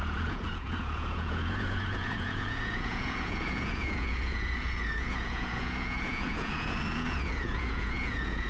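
Triumph Tiger 800's three-cylinder engine running as the motorcycle rides slowly along a dirt track: a steady low rumble with a higher whine over it, the pitch dipping briefly about seven seconds in.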